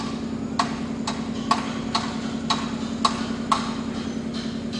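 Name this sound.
knocking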